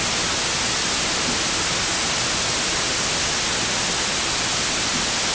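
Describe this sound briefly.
Steady hiss of artificial background noise, raised in the room to test the robot's speech recognition.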